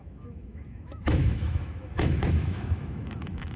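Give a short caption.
Fireworks display.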